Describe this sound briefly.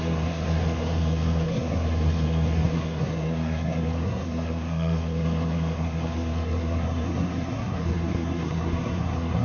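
Kubota combine harvester's diesel engine and threshing machinery running steadily while cutting rice.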